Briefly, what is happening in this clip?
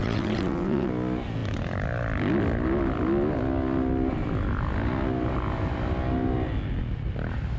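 A vehicle engine running without a break, its pitch repeatedly rising and falling as it revs up and down.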